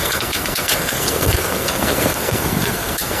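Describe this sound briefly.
Small perforated metal panels of a folding pocket stove clicking and ticking as it is unfolded and fitted together by hand: irregular light metallic clicks, a few sharper ones among them.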